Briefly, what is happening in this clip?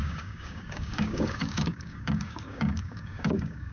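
Irregular knocks and thumps from a large blue catfish being handled in a landing net against the side of a boat.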